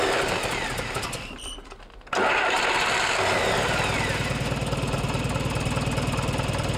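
FSO Warszawa M20 four-cylinder side-valve petrol engine running cold on a test stand. The sound drops away for under a second about two seconds in, then comes back and settles into a steady idle.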